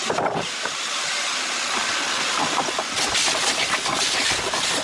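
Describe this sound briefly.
Wooden boards being set down and shifted on metal pipe clamps and a wooden tabletop: scattered knocks and clatters over a steady hiss.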